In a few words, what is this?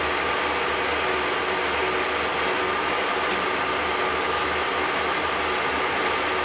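lathe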